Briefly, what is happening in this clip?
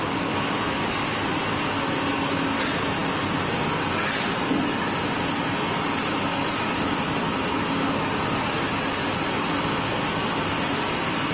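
Olive oil mill machinery running with a loud, steady hum and whir.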